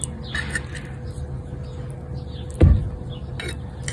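A utensil clinking against a ceramic plate right at the start as food is scraped, with a few faint ticks after, then a single dull knock about two and a half seconds in, the loudest sound.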